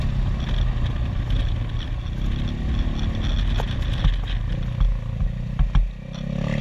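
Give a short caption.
Motorcycle engine running under way, heard from the bike with wind rush, its pitch slowly rising and falling as the throttle opens and closes.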